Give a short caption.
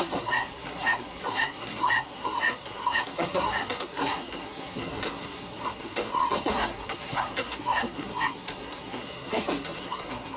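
Electric commuter train running on the rails.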